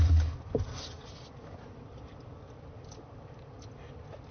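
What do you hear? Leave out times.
Newborn beagle puppies suckling at their mother, with faint small wet smacking and clicking sounds.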